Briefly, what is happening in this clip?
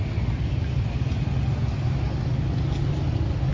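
Steady low rumble of city street traffic heard while walking, with no clear events standing out.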